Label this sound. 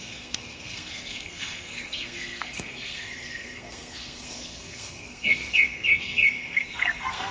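rooster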